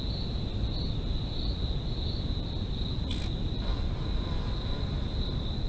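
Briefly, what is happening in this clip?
Crickets trilling steadily at a high pitch, a continuous chorus that pulses slightly.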